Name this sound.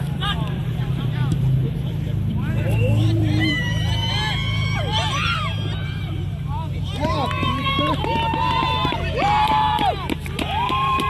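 shouting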